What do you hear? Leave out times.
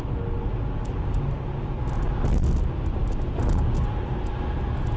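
Steady road and tyre noise of a car cruising at highway speed, about 69 mph, heard inside the cabin as a low rumble, with a few faint ticks now and then.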